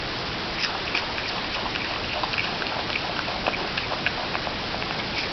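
Brushtail possum chewing a piece of fruit: faint, irregular crunching clicks over a steady background hiss, with a small cluster of clicks about five and a half seconds in.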